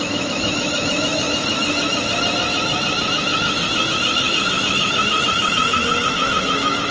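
London Midland Class 350 Desiro electric multiple unit running past, its traction motors giving a steady high-pitched whine of several tones over the rumble of wheels on rail.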